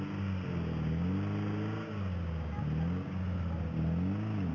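Small off-road 4x4's engine revving up and down several times, pitch climbing and falling in repeated swells as it is driven through mud.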